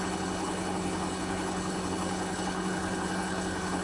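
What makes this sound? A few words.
washing machine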